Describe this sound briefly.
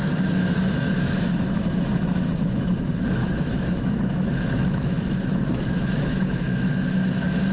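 Dirt-track race car engine running loud and steady at an even pitch, with no revving.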